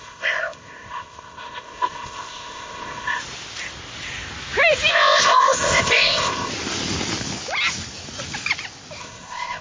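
A skier's high-pitched, wavering whoop about four and a half seconds in, with a few shorter yelps around it, over the hiss of skis running through deep powder snow.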